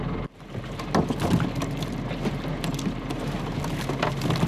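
Water splashing and dripping as live tiger puffers are scooped from a boat's live well with a hand net, with scattered clicks and knocks over a steady low engine hum. The sound changes abruptly about half a second in.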